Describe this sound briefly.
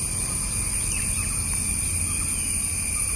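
Rural outdoor ambience.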